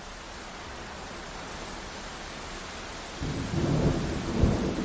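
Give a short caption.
Thunderstorm: steady rain with rolling thunder.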